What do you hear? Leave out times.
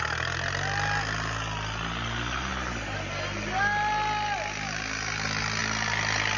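Farm tractor's diesel engine running hard under heavy load, its rear wheels spinning and digging into loose dirt.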